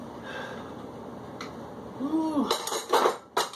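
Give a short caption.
A short grunt rising and falling in pitch.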